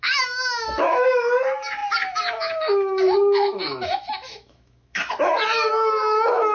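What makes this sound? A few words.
dog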